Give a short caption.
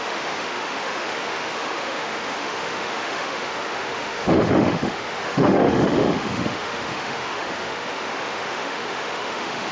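Steady wash of ocean surf and wind.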